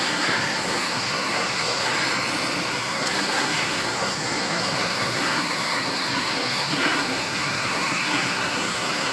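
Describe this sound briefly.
Small handheld gas torch burning with a small blue flame, a steady hiss, as it heats a typewriter type slug for resoldering.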